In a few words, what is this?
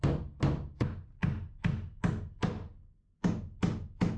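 hammer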